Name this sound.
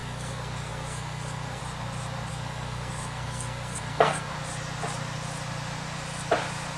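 paintbrush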